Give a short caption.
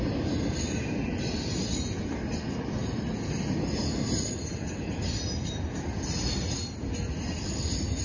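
Double-stack intermodal freight train's well cars rolling past: a steady rumble and clatter of steel wheels on the rails, with high-pitched wheel squeal coming and going.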